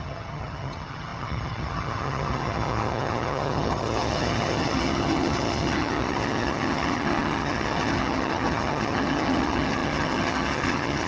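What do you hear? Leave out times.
Suburban electric multiple-unit train passing close by at speed: a loud, steady rushing of wheels on rail and running gear.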